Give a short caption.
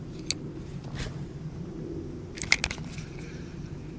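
Ultralight spinning rod and reel in use: a few sharp clicks.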